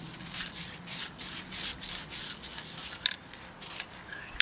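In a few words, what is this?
spray can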